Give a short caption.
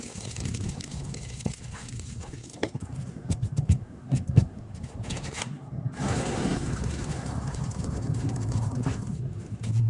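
Batter being brushed and dabbed onto a hot griddle pan for a homemade spring roll wrapper.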